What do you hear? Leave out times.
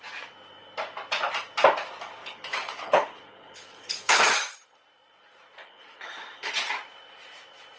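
Dishes and cutlery clinking and clattering as they are handled and put away.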